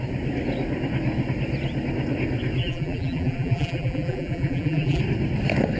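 ALCO diesel locomotive's engine running with a steady low, pulsing drone as it hauls a passenger train, with a single sharp click near the end.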